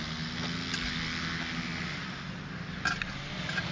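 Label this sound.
paramotor engine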